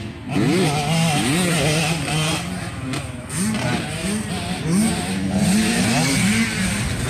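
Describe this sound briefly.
Motocross dirt bike engines revving up and down through the gears as the bikes ride the track.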